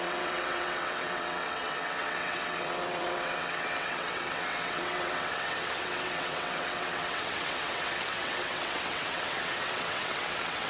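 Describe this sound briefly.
Electric motor and propeller of an FPV model plane running, a steady buzzing hum under heavy hiss.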